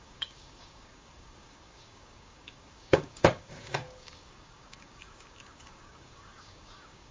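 Glass knocking and clinking: a light clink, then three sharp knocks in quick succession about two and a half to three and a half seconds in, the last one ringing briefly. They come from a glass bottle and a glass of ice being handled and set down on a table after a drink is poured.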